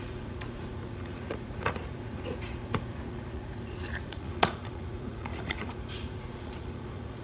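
Scattered clicks and taps of small plastic nail-gel jars being handled in their cardboard box, with the sharpest click just before four and a half seconds in, over a steady low hum.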